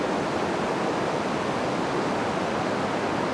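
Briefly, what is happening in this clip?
Steady rushing of river water through the whole stretch.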